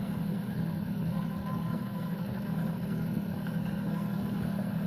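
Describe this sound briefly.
Microwave oven running: a loud, steady low hum from its transformer and magnetron that holds unchanged throughout.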